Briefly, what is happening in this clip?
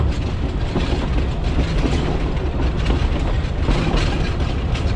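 Narrow-gauge train running along the track: a steady rumble with frequent clicks of the wheels over the rail joints.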